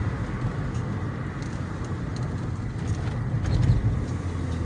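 Road noise heard from inside a car's cabin while driving on an unpaved road: the engine and tyres making a steady low rumble, with a faint rattle now and then.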